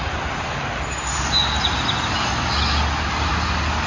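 Steady low rumble of road traffic, with a brief faint high chirp about one and a half seconds in.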